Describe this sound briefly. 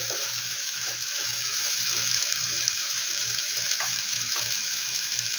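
Onions, tomatoes and bell peppers with curry powder sizzling steadily in hot oil in a pan, with a wooden spoon stirring and scraping through them in irregular strokes.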